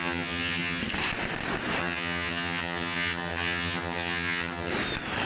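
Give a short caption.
Fireworks going off nonstop: dense, rapid bangs and crackling from aerial bursts, with a few short falling whistles.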